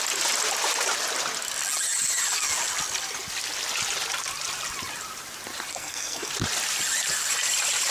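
Sea water lapping and trickling among shoreline rocks. A single sharp click comes about two-thirds of the way in and is the loudest sound.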